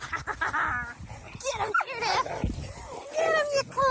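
Dalmatians vocalising in rough play: a string of short whining and yelping calls, several falling in pitch, with a single dull thump a little past the middle.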